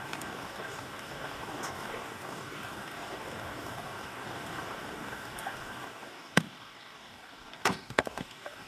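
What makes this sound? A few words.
water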